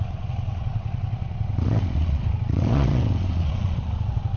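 2012 Harley-Davidson Ultra Classic's Twin Cam 103 V-twin idling through Rinehart Racing mufflers, blipped twice on the throttle about two and three seconds in before settling back to idle.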